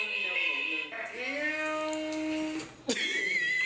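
Voices from a played video clip: talk, then a long drawn-out voice about a second in, then a high wavering voice near the end after a sharp click.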